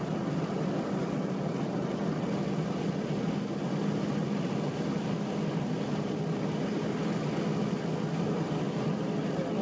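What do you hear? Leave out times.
Honda Civic 1.4 at racing speed, heard from inside the cabin: the engine runs steadily under load over road noise.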